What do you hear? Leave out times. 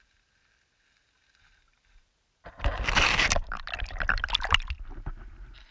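Handling noise on an underwater GoPro Hero 4's waterproof housing: loud muffled scraping, knocking and water rush as the camera is moved against the creek bank.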